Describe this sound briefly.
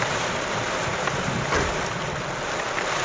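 Heavy rain pouring down as a loud, even hiss.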